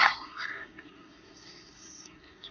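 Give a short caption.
Small birds chirping outdoors, many short calls overlapping throughout, over a faint low hum that comes and goes.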